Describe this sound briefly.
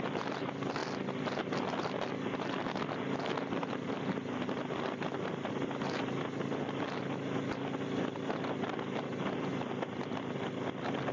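Kawasaki Vulcan 800's V-twin engine running at a steady speed through Vance & Hines Straight Shots pipes with the baffle plug removed, under heavy wind noise on the microphone.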